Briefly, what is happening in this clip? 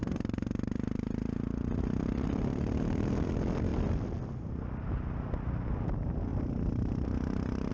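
Yamaha XT660X single-cylinder engine under way with a passenger aboard, the revs rising and falling through gear changes and throttle lifts several times, with wind rushing over the microphone.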